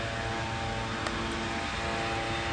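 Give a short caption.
Steady mechanical drone of a distant engine: a low hum with several held tones above it.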